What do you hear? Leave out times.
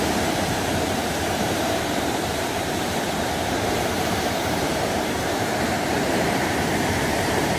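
A flood-swollen, muddy river rushing and churning in turbulent eddies: a loud, steady rush of water.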